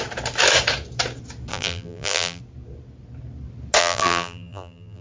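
Nerf Vortex disc blaster being handled and loaded with a run of plastic clicks and rattles, then a louder short stroke of the blaster a little over two seconds in. About four seconds in it fires with a sharp snap, and a quarter-second later a second knock with a brief ringing tone follows as the disc strikes the target.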